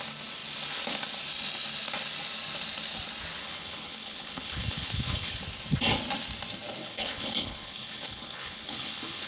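Steaks sizzling on the hot grate of a charcoal Weber kettle grill, with a few sharp clicks of metal tongs against the grate as the steaks are flipped. The loudest clack comes about six seconds in.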